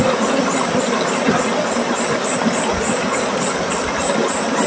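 Honeybees buzzing around an opened log hive in a steady drone, with a high insect chirp repeating about four times a second.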